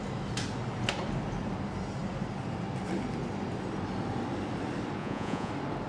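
Steady whoosh of a room fan, with two sharp clicks about a second in.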